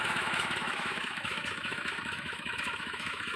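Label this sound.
tractor engine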